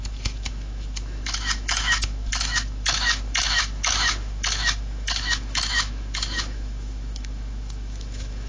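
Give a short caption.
Close-miked ASMR trigger sounds: a quick run of small clicks.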